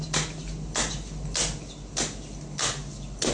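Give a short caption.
A deck of tarot cards being shuffled by hand, overhand.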